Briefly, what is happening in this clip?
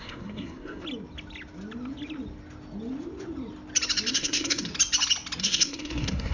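A flock of budgerigars chattering.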